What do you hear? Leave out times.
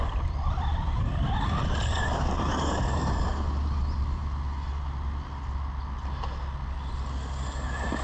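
Brushless electric motor of a Maverick Quantum 2 Flux 3S RC monster truck whining, its pitch rising and falling as the throttle is worked, over a steady low rumble.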